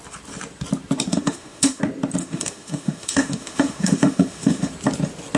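Screwdriver turning out small Torx screws in a joystick housing: a run of light, quick clicks, a few a second.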